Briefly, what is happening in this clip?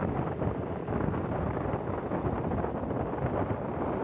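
Wind buffeting the microphone on a moving motorcycle, a steady loud rush with the bike's engine and tyre noise underneath.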